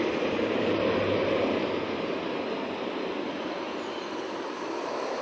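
Urethane wheels of a pack of buttboards rolling fast on asphalt: a steady rumbling hiss that dips slightly midway and swells again near the end as the riders come closer.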